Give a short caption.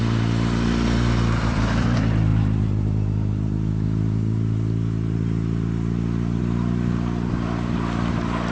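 Motorcycle engine idling steadily close by, its pitch unchanging.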